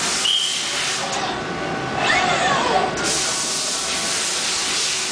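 Machinery in a robot-tended CNC lathe cell: long stretches of loud hissing like compressed air or spray, broken briefly a few times, with a short high tone twice and a whine that falls in pitch about two and a half seconds in.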